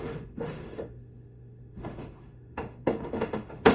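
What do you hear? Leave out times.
Small wooden drawers of an oak machinist's chest being slid in and out and pushed into place: intermittent wood-on-wood scraping and knocks.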